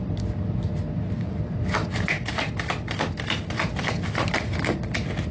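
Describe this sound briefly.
Tarot cards being shuffled by hand.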